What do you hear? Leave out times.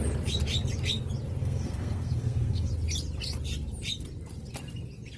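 Young cinereous tits flapping and fluttering about a wire cage, in short bursts of wingbeats, with a few short chirps. A steady low rumble runs underneath.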